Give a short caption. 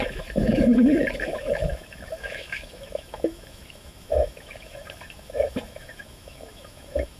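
A dog diving and paddling in a swimming pool, heard from underwater.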